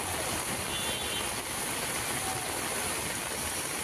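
Steady traffic noise of cars driving slowly through a flooded street, engines running and tyres pushing through water.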